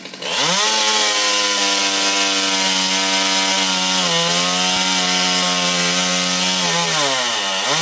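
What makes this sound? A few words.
chainsaw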